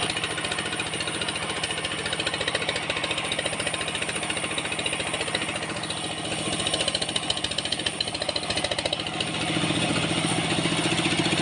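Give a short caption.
Engine-driven vertical sawmill running steadily while a dry bay-leaf (salam) log is fed through the blade and sawn lengthwise.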